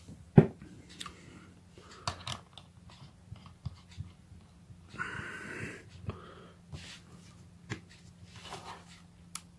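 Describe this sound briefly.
Scattered small clicks, taps and handling noises of hands working a metal rebuildable tank atomizer (Exvape Expromizer V4) and an e-liquid bottle.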